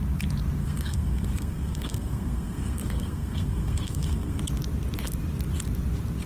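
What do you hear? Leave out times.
Domestic cat chewing on a rat carcass: irregular wet clicks and crunches of teeth on flesh, over a steady low rumble.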